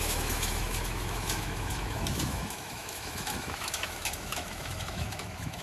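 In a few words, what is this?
dump truck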